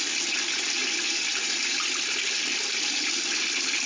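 Water running steadily from a bathroom tap into the sink, a constant even hiss.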